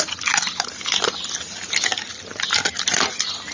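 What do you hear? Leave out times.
Doberman pinscher eating a meal of rice and meat: irregular chewing and crunching, with scattered sharp clicks.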